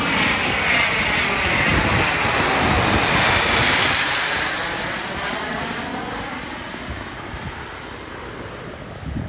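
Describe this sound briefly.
Twin Pratt & Whitney Canada PW535A turbofans of a Cessna 560 Citation Encore on landing approach, passing low overhead.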